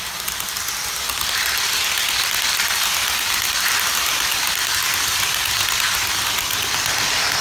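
Model passenger train of double-deck commuter cars rolling past close by: a steady rattling hiss of the wheels on the track with rapid clicks over the rail joints, growing louder from about one and a half seconds in as the cars draw level.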